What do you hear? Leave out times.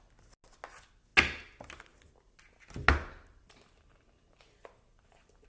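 Tarot cards being swept up off a wooden tabletop and gathered into a deck: paper cards sliding and flicking.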